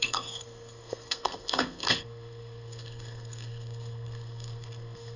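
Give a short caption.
A few sharp clinks of a spoon against glass and ceramic bowls.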